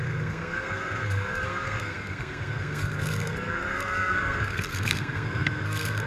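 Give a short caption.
Ski-Doo snowmobile engine running under way, its pitch rising and falling again and again as the throttle is worked, over a steady noisy rumble.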